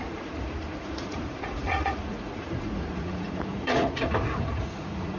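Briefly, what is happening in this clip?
Metal clinks against a steel kadhai as cooked bottle gourd is tipped in from a pressure cooker.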